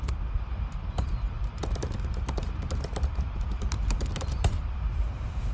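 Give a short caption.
Typing on a computer keyboard.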